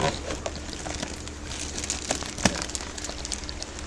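Large plastic fish bag crinkling and rustling as it is handled over a plastic tub, in irregular crackles with a sharper click about two and a half seconds in.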